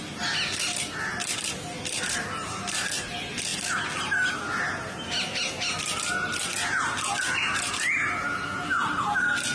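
Rose-ringed parakeets calling at the nest: short raspy calls about two or three a second, with squeaky notes sliding in pitch through the middle. This fits chicks begging while the adult feeds them.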